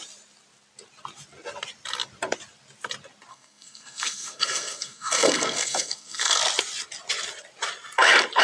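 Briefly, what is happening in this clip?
Kyosho Jackson RC speedboat's electric motor and propeller.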